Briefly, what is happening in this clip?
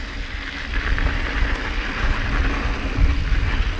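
Mountain bike rolling along a dirt singletrack, heard from a camera mounted on the handlebars: wind rumbling on the microphone over tyre noise on the dirt, with a few sharp clicks and rattles from the bike.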